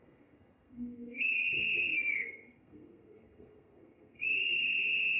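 Two long, steady, high-pitched whistles, each about a second long and about three seconds apart; the first dips slightly in pitch as it ends.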